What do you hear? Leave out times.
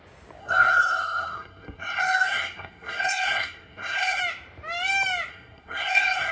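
Peacock (male Indian peafowl) calling loudly: one long, level wail.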